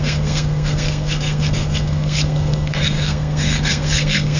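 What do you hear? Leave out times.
Small knife blade scraping krummhorn reed cane in quick, short, faint strokes while profiling (thinning) the cane.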